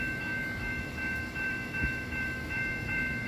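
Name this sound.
train horn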